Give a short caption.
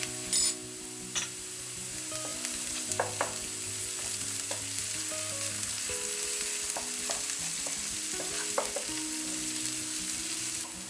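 Chopped onion and tomato paste sizzling in hot oil in a frying pan, stirred with a spoon that taps and scrapes against the pan now and then.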